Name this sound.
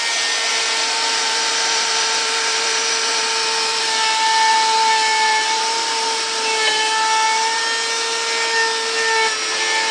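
router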